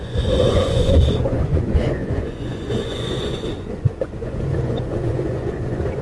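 Scuba diver breathing through a regulator, heard underwater: two hissing breaths about a second long each, over a low rumble of water and exhaled bubbles.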